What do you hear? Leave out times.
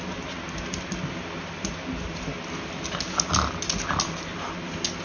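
A husky and a dachshund playing on a wooden floor: scattered clicks of claws on the floor and jingles of collar tags as they scuffle.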